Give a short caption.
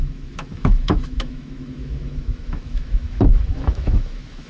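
Claw hammer driving nails through sheet-metal flashing into a wooden platform, the nails held with pliers.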